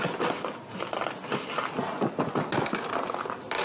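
Large paper rice bag crinkling and crackling as hands open it and reach inside, a close run of irregular crackles with a louder flurry near the end.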